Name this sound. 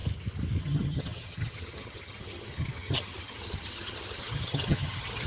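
stream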